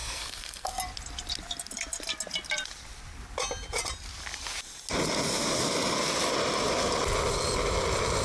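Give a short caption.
Metal clinks and light knocks as a small gas canister stove and a metal cooking pot are set up, some ringing briefly.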